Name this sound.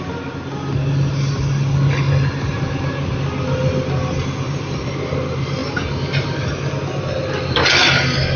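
excavator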